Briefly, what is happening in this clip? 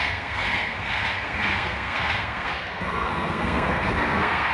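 CP Alfa Pendular tilting electric train passing at speed.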